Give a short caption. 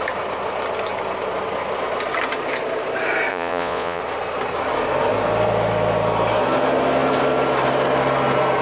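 A Kubota 75-horsepower tractor runs under way, heard from inside the cab, with scattered clicks and rattles.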